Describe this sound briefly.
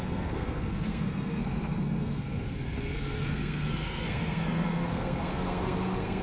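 Racing go-kart engine heard from on board, its pitch climbing slowly along the straights and dropping quickly as it backs off for corners, several times over. A steady rushing hiss runs underneath.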